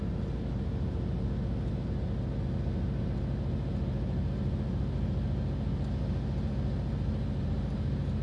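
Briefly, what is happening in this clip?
Iveco Crossway Line bus under way, its engine running with a steady hum over road noise.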